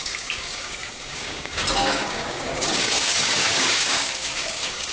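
Water rushing out through the opened main drain of a fire sprinkler riser as the riser is drained down for reset. A short knock comes just after one and a half seconds in, then a loud rush of water swells about two and a half seconds in and fades away after about a second and a half.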